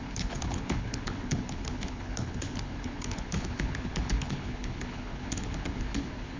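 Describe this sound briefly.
Computer keyboard typing.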